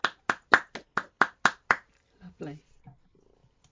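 Hand clapping over a video call: a steady run of claps, about four a second, stopping about two seconds in, followed by a few faint words.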